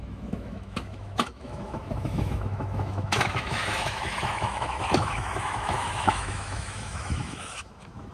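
Stunt scooter wheels rolling on pavement with a couple of sharp clicks, then the scooter grinding along a concrete ledge: a loud, steady scrape of about four and a half seconds with a few knocks in it, which cuts off suddenly near the end.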